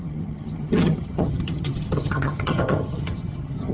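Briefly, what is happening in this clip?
Hand tools clicking and knocking against the metal fittings of a transfer-case shifter bracket under a Jeep, in irregular strikes, while nuts are worked on. A low rumble comes and goes in two long stretches.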